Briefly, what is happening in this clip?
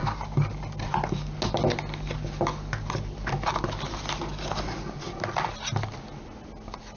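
Old leather camera case and a metal rangefinder camera handled by hand.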